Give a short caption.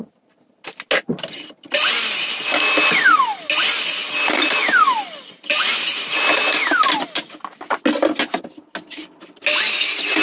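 DeWalt compound miter saw making repeated crosscuts through boards.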